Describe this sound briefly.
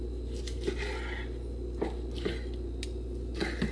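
Chef's knife slicing through a cooked boneless ribeye steak on a wooden cutting board: faint cutting strokes with scattered light knocks, some in quick pairs, as the blade meets the board, over a low steady hum.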